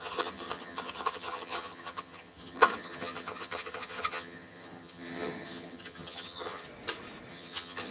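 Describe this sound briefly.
A heavily rusted WWII German M42 steel helmet handled in gloved hands: scattered taps, scrapes and rustling of metal and rust.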